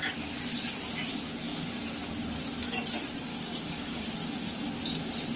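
Fried vegetables (potato, brinjal and flat beans) sizzling steadily in hot oil in a pan, with a light click about three seconds in.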